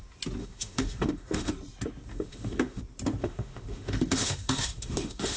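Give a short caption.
Irregular metallic clinks, clicks and knocks of hand tools and braided stainless supply hoses being handled under a kitchen sink, over a low rumble of handling noise.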